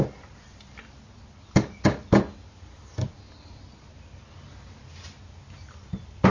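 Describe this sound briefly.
Mallet blows on a homemade drum carder, tapping one drum back into alignment with its mounting bolts loosened. A single knock.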